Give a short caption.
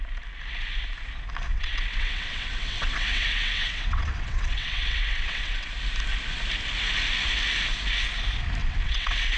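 Snowboard sliding over snow.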